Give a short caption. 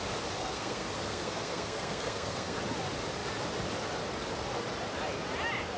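River water rushing steadily over a rocky ledge in the creek bed, a continuous hiss.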